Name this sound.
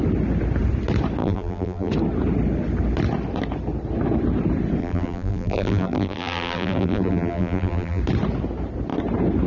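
fireworks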